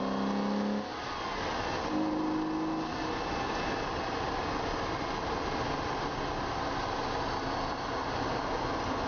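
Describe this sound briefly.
1998 BMW 323i E46's 2.5-litre inline-six, fitted with a carbon intake, pulling hard through the gears, heard from inside the cabin. The revs climb in several long rising pulls.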